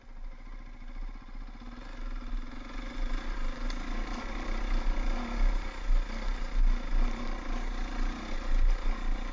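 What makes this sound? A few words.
motorcycle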